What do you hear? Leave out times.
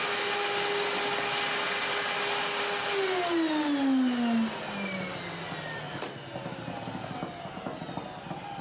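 Genesis Hydrovac Plus canister vacuum cleaner's motor starting and spinning up to a high whine.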